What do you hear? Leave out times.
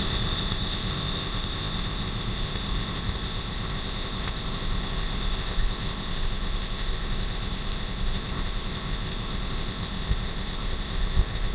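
A 2x2 all-wheel-drive motorcycle's engine running steadily.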